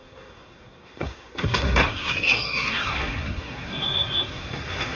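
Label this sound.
door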